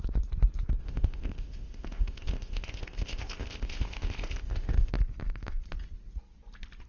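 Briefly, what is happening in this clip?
Fingertips and nails tapping and handling a small glass bottle right against a microphone: a dense run of quick taps and clicks.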